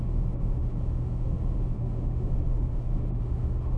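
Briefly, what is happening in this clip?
A steady low hum with background noise at an even level, with faint, indistinct voices.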